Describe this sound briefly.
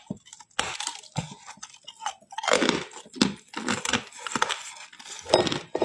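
A person biting into and chewing hard white ice: many sharp crunches and cracks, close together.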